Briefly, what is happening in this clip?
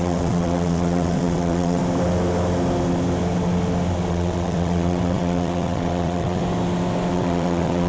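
Cessna 150's Continental O-200 four-cylinder engine and propeller at full takeoff power, heard from inside the cabin through the takeoff run and climb-out.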